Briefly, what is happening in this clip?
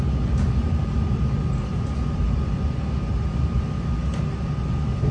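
Steady low rumble of a Class 3000 (C3K) diesel multiple unit under way, heard from inside the carriage: underfloor diesel engine and wheels on rail.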